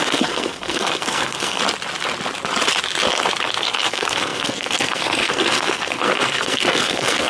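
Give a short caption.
Hands rummaging in a nylon pack: fabric and webbing rustling with scattered sharp clicks.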